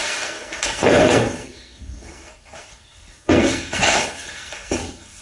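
Bread dough being kneaded by hand in a large metal basin: dull thumps and scuffs of the dough pressed against the basin, the loudest about a second in, another pair around three and a half to four seconds and a single one near the end.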